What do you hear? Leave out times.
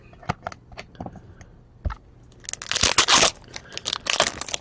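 Trading card packs and cards handled by hand: soft rustling and sliding with scattered sharp clicks.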